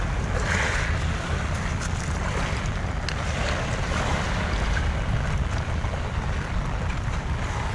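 Wind rumbling on the microphone over the steady wash of small waves lapping onto a shell beach.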